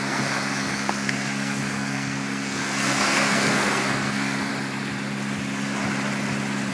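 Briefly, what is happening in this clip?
Small Mediterranean waves lapping and breaking on a sandy shore.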